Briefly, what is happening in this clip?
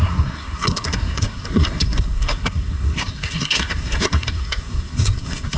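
Irregular clicks and metallic clinks of hand tools and hardware on a hybrid battery pack, over a low rumble.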